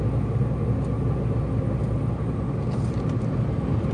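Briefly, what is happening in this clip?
Heavy truck's diesel engine running steadily, heard from inside the cab while climbing a mountain road.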